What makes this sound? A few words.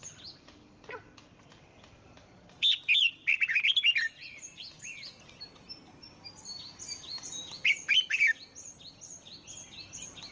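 bulbul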